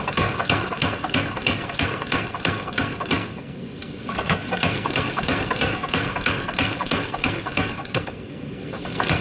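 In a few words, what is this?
power hammer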